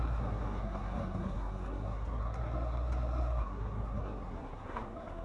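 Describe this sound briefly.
Holden Colorado 4WD engine running as it works along a muddy track.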